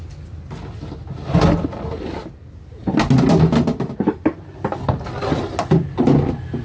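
Irregular knocks and scraping close to the microphone: one loud bump about one and a half seconds in, then a flurry of knocks and rustling from about three seconds, over a low steady hum.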